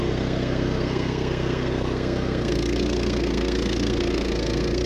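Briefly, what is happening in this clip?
Gasoline engine of a walk-behind stump grinder running hard.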